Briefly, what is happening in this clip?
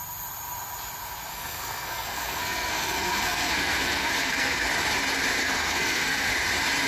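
PKP Intercity ED250 Pendolino high-speed electric train passing at speed.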